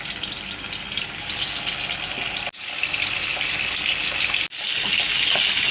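Masala-coated chicken pieces sizzling and crackling in hot oil in a frying pan. The sizzle breaks off sharply twice and is louder each time it resumes, as the pan fills with more pieces. It cuts off suddenly near the end.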